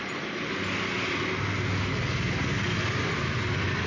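Motor scooters riding across a railway level crossing, their small engines running as they pass, over steady street traffic noise. The engine hum builds from about a second in and stays strong until near the end.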